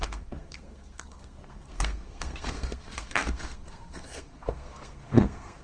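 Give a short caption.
Close-miked chewing and biting of food.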